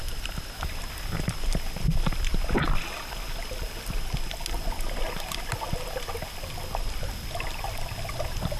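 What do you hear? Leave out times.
Muffled underwater sound through a GoPro's waterproof housing: a low steady rumble of moving water with scattered knocks and clicks.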